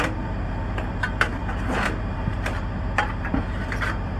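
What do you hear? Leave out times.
Shovel scraping through soil and knocking against the metal hatch of a soil-vacuum collection tank, over a steady machine hum.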